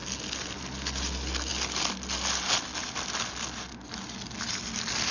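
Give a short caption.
Tissue paper rustling and crinkling as the pleated, tied layers of a paper flower are pulled apart and fluffed out by hand.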